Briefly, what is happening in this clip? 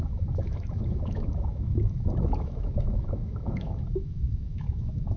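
Underwater sound of rushing, gurgling water.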